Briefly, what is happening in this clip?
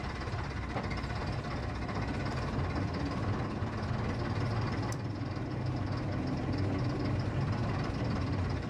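The AEC 9.6-litre six-cylinder diesel engine of a London RT double-decker bus, running steadily as the bus drives along.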